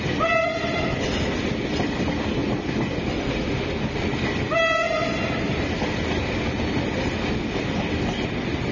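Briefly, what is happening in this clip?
Passenger train running at speed, a loud steady rush and rattle of the coach and its wheels on the rails heard from an open window.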